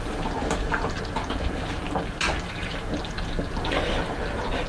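Thick mushroom and sour-cream sauce simmering in a pot on the stove, with scattered small bubbling pops and one sharper click about two and a half seconds in.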